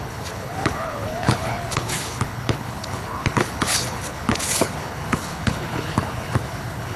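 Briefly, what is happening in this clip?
Basketball dribbled on an outdoor hard court: sharp bounces coming in quick, uneven runs.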